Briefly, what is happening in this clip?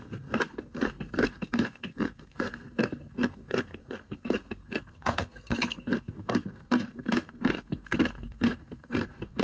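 Close-miked chewing of dry white chalk.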